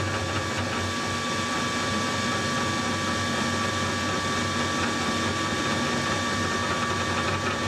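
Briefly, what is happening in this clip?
Novakon NM200 benchtop CNC mill cutting wood with a tapered carving bit.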